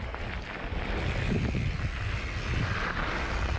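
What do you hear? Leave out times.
Wind rushing over the microphone of a camera on a mountain bike riding fast down a loose gravel trail, with the tyres crunching over the stones and the bike rattling. A steady, heavy rumble with a noisy hiss over it.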